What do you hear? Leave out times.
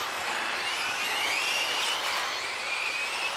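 Several 1/8-scale electric GT RC cars racing. Their brushless motors and drivetrains make a high whine that rises and falls in pitch again and again as they speed up and slow down, over a steady hiss.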